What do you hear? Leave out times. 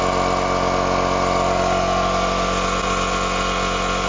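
Small air compressor's electric motor and piston pump starting and running steadily.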